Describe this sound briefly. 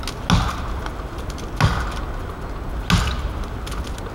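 Wetterlings Forest Axe, a handmade Swedish axe on a hickory handle, chopping into the trunk of a dead standing tree.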